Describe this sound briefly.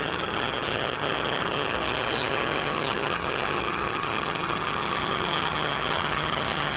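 Kubota M6040 tractor's four-cylinder diesel engine running while it drags a rear rotavator through flooded paddy mud.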